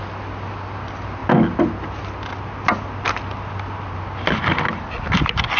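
Knocks and bumps of a camera being handled against a wooden bench, the loudest a single knock about one and a half seconds in, then a flurry of taps and rustles near the end as the camera is moved. A steady low hum runs underneath and fades out about two-thirds of the way through.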